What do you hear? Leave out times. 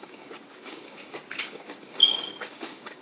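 Close-up biting and chewing of crispy fried chicken: soft crunches and wet mouth clicks, scattered and irregular.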